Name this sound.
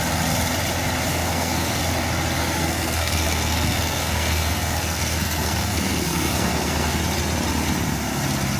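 tractor engine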